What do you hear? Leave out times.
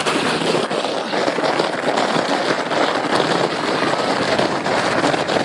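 A plastic sled sliding fast over crusty snow.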